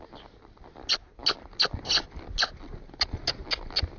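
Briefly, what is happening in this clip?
Irregular sharp clicks and taps from a horse moving under saddle, with a rider carrying a training flag on a stick: rattling tack and flag.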